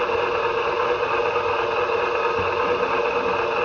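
Model diesel locomotive's sound decoder idling with a steady hum while the train stands still, picked up through a waterproof action-camera case.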